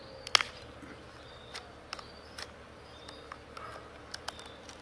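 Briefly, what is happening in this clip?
Small metal clicks and scrapes of a screwdriver working a screw on a chainsaw's Walbro carburetor while it is turned in the hand.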